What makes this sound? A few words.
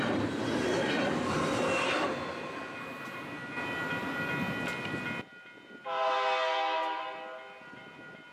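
freight train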